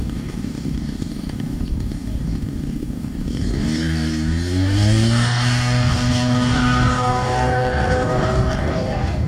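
A large RC aerobatic model airplane's engine idling with a low rumble, then opened up about three and a half seconds in for the takeoff run: its pitch rises and holds steady at high power as the plane climbs away, dipping slightly near the end.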